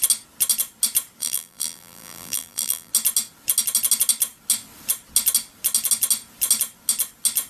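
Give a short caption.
Vintage Air Ministry sounder relay (type A) clicking out Morse code: its armature snaps against its stops in quick, irregular groups of sharp clicks separated by short gaps, following the dots and dashes being keyed.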